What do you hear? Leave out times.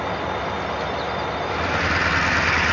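Grand Trunk Western diesel freight locomotives running with a steady low engine rumble as freight cars roll past.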